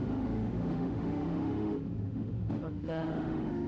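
A motor engine running steadily and loudly close by, a dense low drone, with a short bit of speech over it near the end.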